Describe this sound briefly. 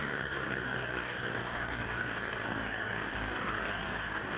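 Sky Hawk 66cc two-stroke motorized-bicycle engine running steadily under way, its pitch rising and falling several times as the speed changes.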